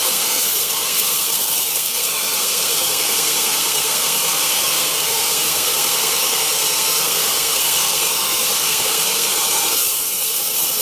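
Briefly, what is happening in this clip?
Band sawmill cutting a wet teak log lengthwise, its blade and motor running with a steady sawing hiss.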